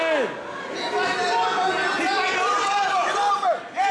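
Several people shouting over one another, overlapping yells of encouragement from coaches and spectators at a wrestling match.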